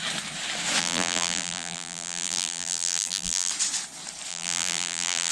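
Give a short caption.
Intermittent rustling with a few sharp clicks.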